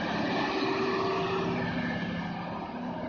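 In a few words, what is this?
tractor engine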